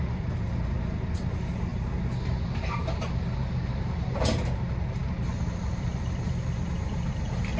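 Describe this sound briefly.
A bus running, with a steady low engine rumble. Occasional short sharp knocks and rattles come through it.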